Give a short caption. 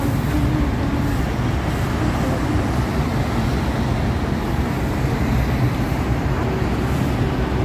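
Steady road traffic: cars and motorcycles driving past, their engines and tyres making a continuous rumble.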